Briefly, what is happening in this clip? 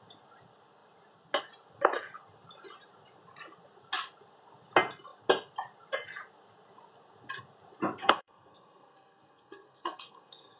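A cooking spoon stirring onions and tomatoes in a stainless steel pot, knocking and scraping against the pot in irregular clacks over a faint steady hiss.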